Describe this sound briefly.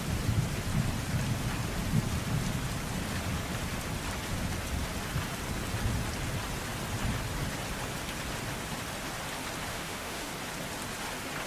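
Steady rain falling.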